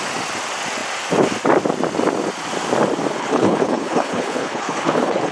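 Steady vehicle noise of the lot's surroundings, with irregular scuffs and knocks starting about one and a half seconds in.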